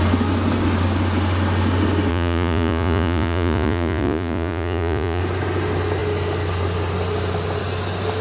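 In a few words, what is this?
diesel engine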